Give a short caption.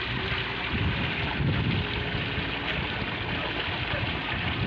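Water from the pool's return jets splashing steadily into the partly filled pool, a sign that the newly installed pool pump is running and pushing water back through the returns. Gusts of wind buffet the microphone.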